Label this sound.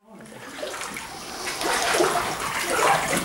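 water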